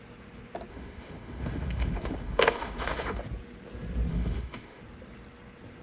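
Handling noise of small plastic LEGO pieces being set down on the cardboard advent calendar scene: light clicks and low rustling, with the sharpest click a little under three seconds in.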